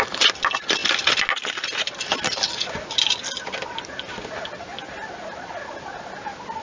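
Plastic hair-colour bottles and packets being set down and shuffled on a hard counter: a quick run of clicks, knocks and rustling that dies away after about three and a half seconds, leaving only faint background sound.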